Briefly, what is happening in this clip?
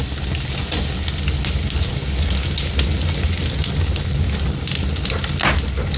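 Scattered crackles and pops over a low steady rumble.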